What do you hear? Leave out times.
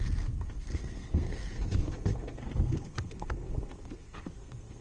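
Spinning reel being cranked and scattered knocks on the small boat's hull while a hooked bass is fought, over a steady low wind rumble on the microphone.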